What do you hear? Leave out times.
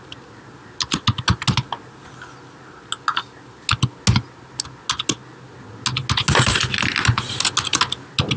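Computer keyboard typing.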